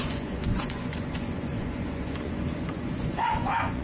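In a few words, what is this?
dog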